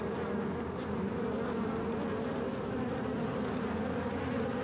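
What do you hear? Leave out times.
Many bees buzzing together in a beehive: a steady, unbroken hum.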